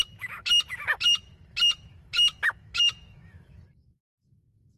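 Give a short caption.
Grey francolins calling.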